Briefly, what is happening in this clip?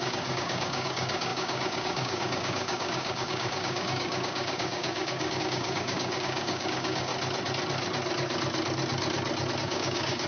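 CNY portable home embroidery machine stitching out a design.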